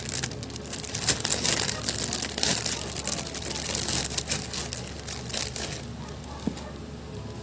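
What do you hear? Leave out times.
Clear plastic packaging crinkling in irregular bursts as cloth face masks are handled and pulled from their bags.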